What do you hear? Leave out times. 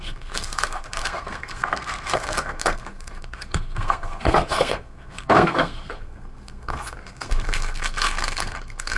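Clear plastic shrink-wrap being torn and crumpled off a sealed trading-card box: a crackling, crinkling rustle broken by a few sharp snaps of the plastic.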